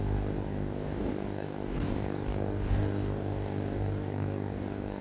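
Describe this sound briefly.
Steady, unchanging buzz from the analog FPV video link's recorded audio channel.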